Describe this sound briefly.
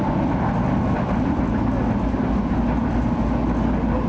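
Tram running on its rails: a steady rumble of wheels on track, with some clickety-clack.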